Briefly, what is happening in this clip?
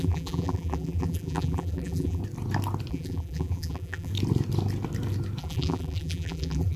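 Cat licking paste from a squeeze tube: faint, irregular wet licks and mouth smacks over a steady low hum.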